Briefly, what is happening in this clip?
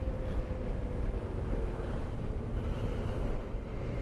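Motorcycle cruising at highway speed, heard from the rider's own bike: steady engine drone mixed with heavy wind and road rumble on the microphone.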